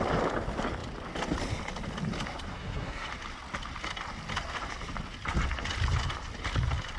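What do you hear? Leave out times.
Mountain bike descending a dirt downhill trail: continuous tyre noise on loose dirt and gravel with the bike rattling, broken several times by heavy thumps as it hits bumps.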